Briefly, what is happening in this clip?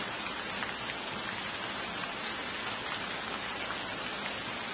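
Steady rain falling, an even hiss with faint scattered drop ticks that holds unchanged throughout.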